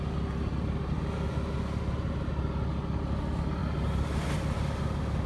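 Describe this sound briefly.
Fishing boat engine running steadily at speed under way, a deep even drone, with water rushing past the hull and wind on the microphone.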